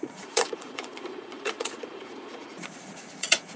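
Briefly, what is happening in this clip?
Sped-up kitchen handling sounds: a paper liner rustling as it is peeled off a baked sponge cake, a knife cutting through the sponge, and many sharp taps and knocks as metal leveling bars and the cake are moved on a slatted bamboo board.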